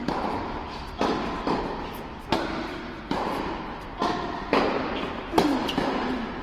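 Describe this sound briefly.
Tennis rally on an indoor court.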